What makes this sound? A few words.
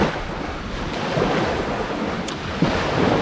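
ocean waves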